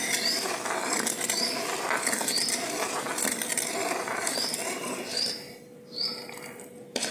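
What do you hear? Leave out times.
Long steel ladle stirring and scraping milk in an aluminium karahi, with sharp clinks of metal on metal, as vinegar curdles the milk for paneer.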